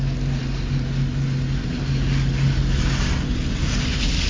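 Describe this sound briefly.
A steady low mechanical hum.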